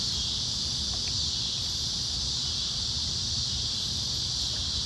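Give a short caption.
Steady, high-pitched chorus of insects, running without a break.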